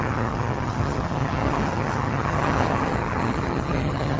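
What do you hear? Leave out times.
Street traffic noise: the steady sound of motor vehicles passing on the road.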